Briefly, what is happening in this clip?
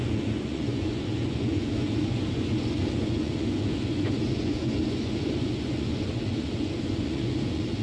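Case IH 2388 combine running steadily under load while harvesting corn, heard inside the cab as a continuous engine and threshing drone.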